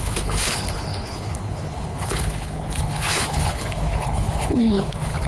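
Small creek trickling, with a few scattered light clicks and rustles from footsteps in wet undergrowth.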